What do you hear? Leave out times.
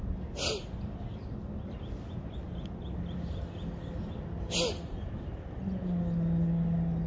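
Outdoor background noise with birds calling now and then.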